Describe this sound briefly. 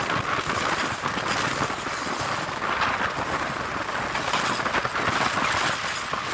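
Steady rushing noise of a moving passenger train heard from its open door: wheels running on the track and wind, with surf breaking on the rocks alongside the line.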